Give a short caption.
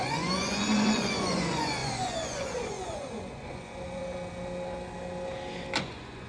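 Power table feed motor on a Vectrax GS-20V vertical mill running with a steady hum.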